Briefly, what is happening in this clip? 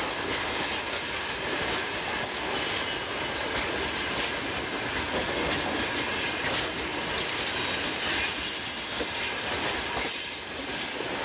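Freight train of open gondola and covered hopper wagons rolling past close by: a steady, loud rolling and rattling of steel wheels on rail, with scattered wheel clacks and a thin, high wheel squeal at times.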